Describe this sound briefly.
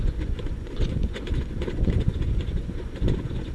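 Wheeled dryland dog-sled rig rolling fast over a wet, muddy dirt track behind a running husky team: a steady low rumble with scattered knocks and rattles, and wind buffeting the microphone.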